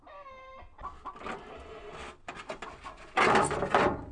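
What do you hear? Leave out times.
Chickens clucking and calling in their coop as they settle for the night.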